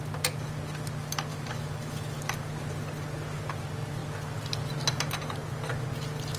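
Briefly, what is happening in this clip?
Scattered light clicks and taps of hand tools and parts being handled while a transmission cooler line is disconnected, over a steady low hum.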